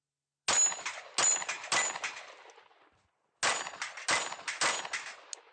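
Six one-handed pistol shots at a steel plate rack, each followed by the ring of a struck steel plate. They come in two strings of three: three strong-hand shots, a pause of about a second and a half for the change to the support hand, then three more.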